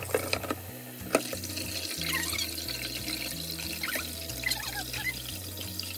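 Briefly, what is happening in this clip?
Cold tap water running in a steady stream onto freshly boiled udon noodles in a stainless steel mesh strainer in a steel sink, rinsing the loose flour coating off the noodles.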